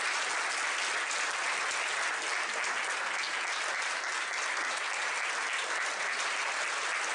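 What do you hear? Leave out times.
A large audience applauding, a dense, steady clapping that neither builds nor fades.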